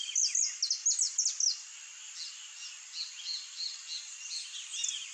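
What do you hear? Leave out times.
Saffron finch singing.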